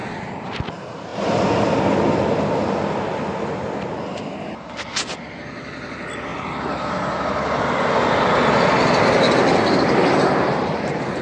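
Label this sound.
truck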